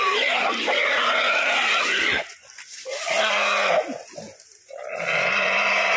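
Wild boar squealing in distress, three long harsh screams with short breaks between, as it is caught and held down in a net.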